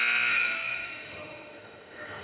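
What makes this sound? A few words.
buzzer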